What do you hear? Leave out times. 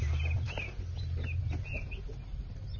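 Folding hand saw cutting through a green bamboo pole.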